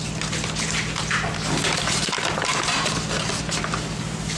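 Paper flour bag crinkling and rustling as it is handled and tipped to pour flour into a plastic measuring cup: a run of small crackles, busiest in the middle, over a steady low hum.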